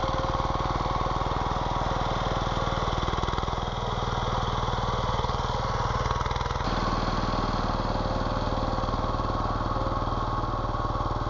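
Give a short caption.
Single-cylinder diesel engine of a Tobata walk-behind micro tractor running steadily under load as it tills the soil.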